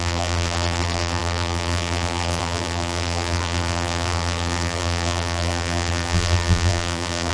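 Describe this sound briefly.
Steady rush of water from the koi pond's waterfalls, with a low hum underneath.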